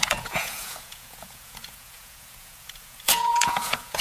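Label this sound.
air rifle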